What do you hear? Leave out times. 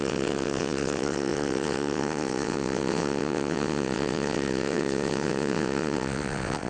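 Go-kart engine running hard at race pace, its note dropping off briefly several times as the kart slows for corners and climbing back under acceleration.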